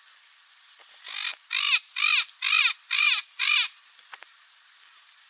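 Turquoise-fronted parrot (blue-fronted amazon) giving a run of six harsh squawks about two a second, the first one fainter.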